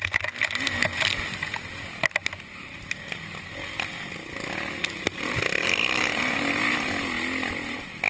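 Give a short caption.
Motocross dirt bike engine heard on board under racing throttle, its pitch rising and falling over and over as the throttle opens and closes.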